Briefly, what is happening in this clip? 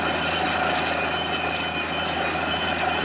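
Borewell drilling rig running.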